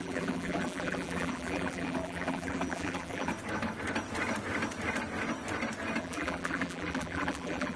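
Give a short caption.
Automatic play dough extruding and flow-wrap packing machine running.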